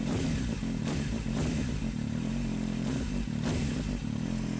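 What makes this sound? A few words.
motorcycle exhaust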